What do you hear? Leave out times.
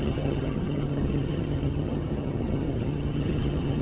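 Wind buffeting the action camera's microphone in flight under a tandem paraglider.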